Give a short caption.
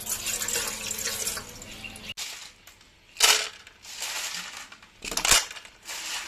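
Water poured and splashing into a pot of snails.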